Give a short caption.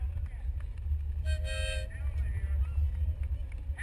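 Garden pulling tractor driving at low speed, its engine and wind on the onboard microphone making a loud low rumble.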